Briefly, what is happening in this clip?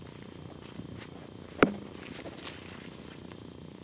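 Dry beach grass and debris rustling steadily as a crowd of fiddler crabs scurries through it, with scattered sharp clicks and crackles.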